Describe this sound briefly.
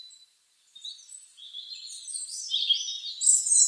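Several birds singing at once: a busy mix of high chirps, rapid trills and warbling phrases, with a thin steady high tone running underneath. All of it is high-pitched, with no low sound at all.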